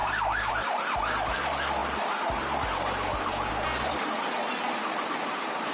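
Siren yelping in quick rising-and-falling sweeps, about four a second, over deep bass notes. Both fade out about four seconds in.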